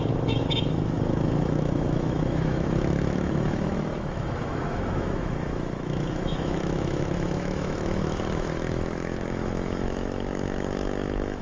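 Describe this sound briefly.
Motorcycle engine running under way.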